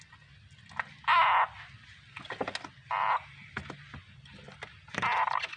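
A frog giving distress screams while seized by a keeled rat snake (king koros): short cries about every two seconds, three of them plus the tail of another right at the start. Faint clicks and rustles between the cries.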